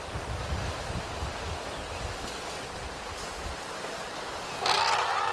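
Wind buffeting the microphone over a steady outdoor hiss, with the low rumble dropping away about three and a half seconds in. Near the end, a louder, harsh sound lasts about a second and then cuts off.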